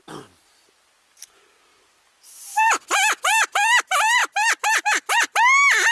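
Predator call sounding a rabbit-in-distress cry: after near quiet, a rapid run of short, high squealing wails, about four a second, starts about two seconds in, the last few drawn out and wavering.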